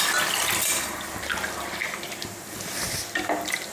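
Mutton stock poured from a pot into a pan of fried mutton curry base, a splashing pour that is loudest for about the first second and then tails off, with a few light knocks near the end.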